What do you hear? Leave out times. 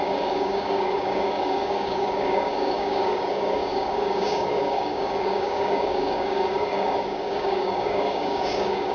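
Steady machine hum of operating-room equipment.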